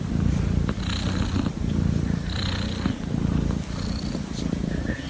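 Domestic cat purring softly while being stroked under the chin, a sign of contentment; the low rumble swells and eases with each breath in a steady rhythm.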